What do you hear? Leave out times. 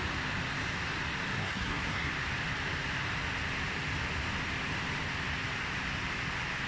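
Steady whooshing air noise of equipment cooling fans, with a low constant hum running under it.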